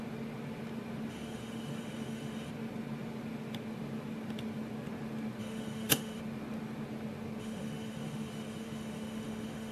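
Steady low hum, with the small metallic clicks of a steel hook pick working the pins of a Sargent XC lock cylinder under tension: two faint clicks about three and a half seconds in and one sharper click a little later.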